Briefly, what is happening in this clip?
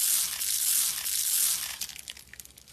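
Hands pressing and stretching clear slime packed with pearl beads, a sticky crackling and popping.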